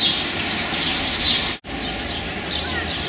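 Small birds chirping repeatedly in short, falling calls over steady outdoor background noise. The sound drops out for an instant about one and a half seconds in.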